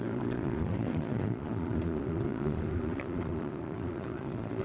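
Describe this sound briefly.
A boat engine runs at a steady pitch under wind on the microphone and water noise.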